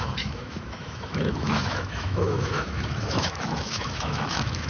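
Dogs growling in a tug-of-war over a bundle of hair weave, in low rumbles that come and go, with a few crackling rustles a little past the middle.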